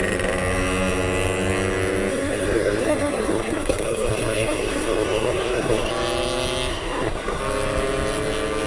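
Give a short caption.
Yamaha RX-King's two-stroke single-cylinder engine running under way, its note climbing slowly as the bike gains speed.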